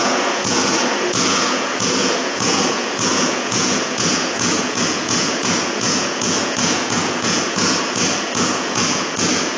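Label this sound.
basketball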